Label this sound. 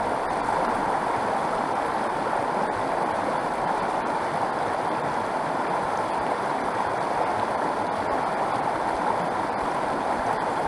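creek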